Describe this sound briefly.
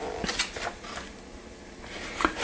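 A page of a large bound book being turned by hand, paper rustling and sliding in a few short strokes.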